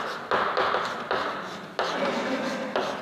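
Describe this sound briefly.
Chalk writing capital letters on a chalkboard: a quick, irregular run of sharp taps as each stroke starts, with scratchy scraping between them.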